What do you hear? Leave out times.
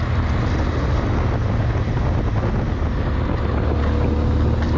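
Yamaha Super Ténéré's parallel-twin engine running at highway speed through a Mivv Speed Edge slip-on exhaust: a steady low drone whose pitch drifts slowly.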